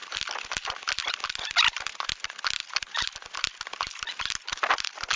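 Chalk scratching and tapping quickly on a small handheld slate: a dense, irregular run of sharp clicks and scratches.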